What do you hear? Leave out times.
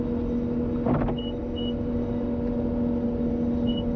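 Caterpillar 930M wheel loader's diesel engine running steadily under load while it pushes snow.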